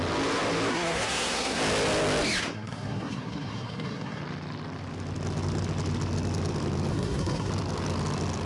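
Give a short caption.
Top Alcohol Funny Car engines.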